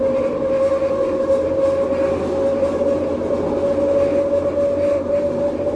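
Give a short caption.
Linear-induction-motor metro train running along an elevated guideway: a steady motor whine that rises slightly in pitch over the stretch, over the constant running noise of the wheels on the rails.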